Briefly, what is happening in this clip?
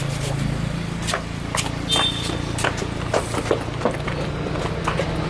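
A steady low engine hum, with irregular footsteps and small knocks over it.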